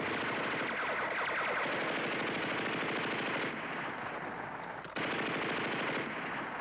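Sustained rapid automatic gunfire, machine-gun and rifle fire in a firefight. It eases about three and a half seconds in, comes back loud a moment later, then thins out near the end.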